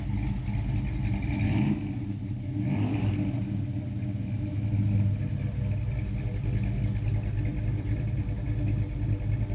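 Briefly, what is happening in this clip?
1966 Chevrolet Nova's engine idling steadily.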